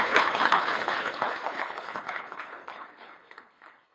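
Audience applauding after a talk, the clapping thinning out and fading away to nothing near the end.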